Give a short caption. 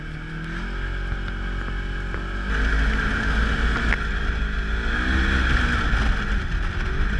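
Polaris RZR 1000 side-by-side's twin-cylinder engine running on the move, heard from inside the cab, its revs rising and falling again and again.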